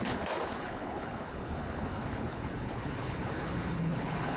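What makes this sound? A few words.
jacket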